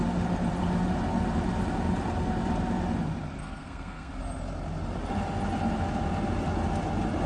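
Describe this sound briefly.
Farmtrac tractor engine running steadily under load, driving a PTO-powered soil-loader machine that lifts earth into a trolley.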